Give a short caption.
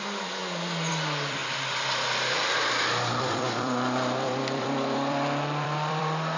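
A race-prepared hatchback's engine is revved hard up a hill-climb course. Its pitch repeatedly climbs through the gears and drops back for the bends.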